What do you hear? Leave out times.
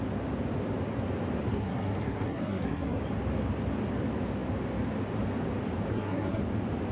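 Steady, loud low rumbling noise with a faint hum and no voices; it does not change.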